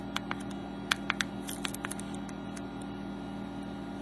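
Steady low electrical hum. Through the first two seconds or so come faint light clicks from fingers handling and tapping the touchscreen of an HTC Touch Diamond phone.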